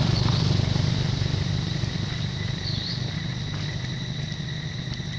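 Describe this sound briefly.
Steady, high-pitched drone of forest insects.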